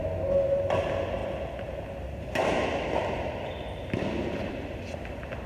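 Badminton rackets striking a shuttlecock, three sharp hits about a second and a half apart, the middle one the loudest, each ringing on in a large echoing hall.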